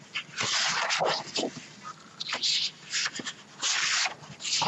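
Large sheets of scrapbook paper rustling and sliding against each other as they are lifted and turned over, in a series of short rustles with brief gaps.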